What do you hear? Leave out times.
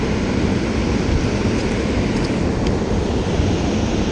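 Steady rushing roar of water pouring through a dam spillway, mixed with wind buffeting the microphone.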